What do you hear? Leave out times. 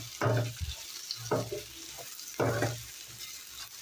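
Chips and chicken sizzling in hot oil in a metal frying pan, with a steady hiss.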